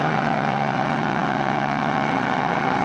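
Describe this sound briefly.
Craftsman garden tractor engine running under load as it is driven over logs on a trail.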